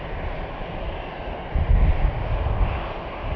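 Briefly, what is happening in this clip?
Airbus A320-214's CFM56 turbofan engines running at low taxi power: a steady jet whine and rush.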